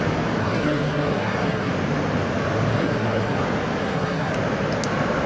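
Steady hiss and hum of a large church interior's ambience, with a few faint clicks, about half a second in and twice near the end.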